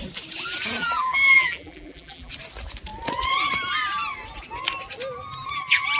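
Macaques calling: many short, arching squeaks and coos overlapping one another, with a few sharp high-pitched chirps about five and a half seconds in. These are the troop's excited calls at the sight of a man holding peanuts. A brief rustle at the very start.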